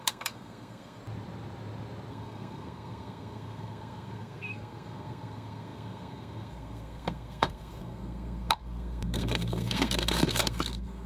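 A steady low hum with a few sharp clicks, deepening about six and a half seconds in. Near the end, green coffee beans clatter and rattle as they are tipped out of a glass jar.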